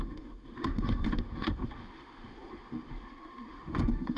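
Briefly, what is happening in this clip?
A sailing dinghy under way: water rushing and splashing against the hull, with a continuous rumble and frequent irregular thumps.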